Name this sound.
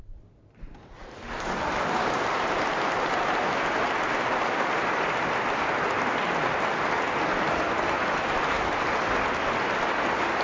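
audience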